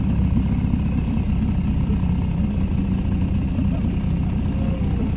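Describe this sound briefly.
A small sailing yacht's engine running steadily under way, a constant low rumble with a fast pulse. The boat is motoring because the wind has died.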